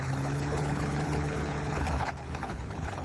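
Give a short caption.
Snowmobile engine running at low speed, its pitch rising and falling as the throttle is eased on and off while the sled pulls up to a fuel pump.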